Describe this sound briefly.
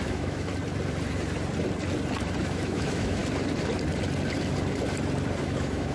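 Sea waves washing against a rocky shoreline with wind on the microphone, a steady wash that swells louder a few times as bigger waves come in.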